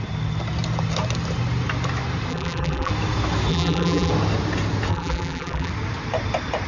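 An engine running steadily at idle, a low even hum.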